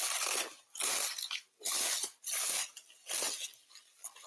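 Plastic bubble-wrap packaging around a teapot crinkling and rustling as it is pulled apart by hand, in a series of loud bursts about one every half second to second, weaker near the end.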